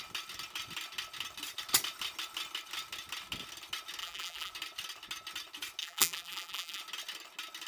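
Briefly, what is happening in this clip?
1916 Fairbanks Morse 1.5 hp headless hit-and-miss stationary engine running free with no load.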